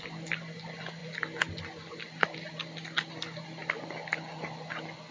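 A cat chewing a freshly caught shrew: an irregular run of small sharp crunches and clicks, several a second. A faint steady hum runs underneath.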